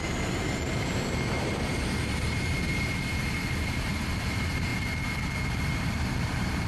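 Cockpit noise of a BAE Hawk T1 jet in a hard, high-G turn. The Rolls-Royce Turbomeca Adour turbofan and the airflow make a steady rumble, with a steady high whine over it.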